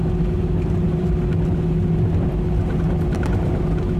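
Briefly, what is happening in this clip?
Airbus A320's CFM56 turbofan engines running at taxi power, heard from inside the cabin by the wing: a steady drone with a few constant hums over a low rumble.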